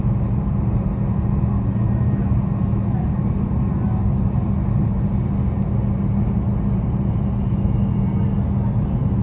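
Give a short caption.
Steady running noise heard inside a Queensland Rail NGR electric multiple unit travelling between stations: a low hum with the rumble of the wheels on the rails, unchanging throughout.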